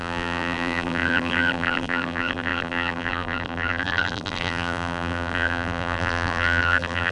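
A flock of geese honking, many short calls overlapping, over a low steady rumble.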